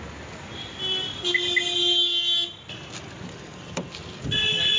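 Vehicle horns sounding twice over street traffic noise: a blast lasting about a second and a half, then a shorter one at a different pitch near the end.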